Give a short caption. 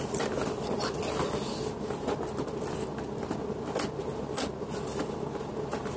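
Clear acrylic hamster-cage panels being handled and fitted together: scattered light clicks, taps and scrapes of hard plastic on plastic.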